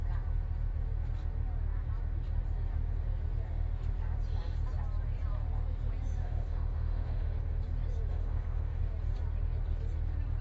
Keelung, Taiwan - Bus
inside the Bus, Sony PCM D50 + Soundman OKM II
24 June, 17:03